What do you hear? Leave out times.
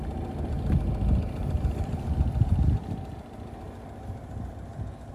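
Lada Niva 1.7i four-cylinder petrol engine idling with the bonnet up.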